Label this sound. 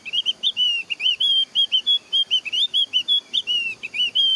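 songbird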